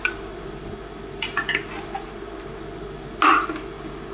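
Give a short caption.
A garlic clove being grated on a small metal hand grater.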